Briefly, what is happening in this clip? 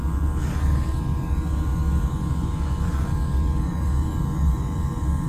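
A steady low electrical buzz runs throughout.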